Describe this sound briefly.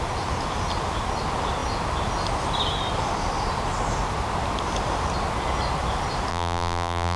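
Woodland ambience: small birds chirping faintly and intermittently over a steady low background rumble.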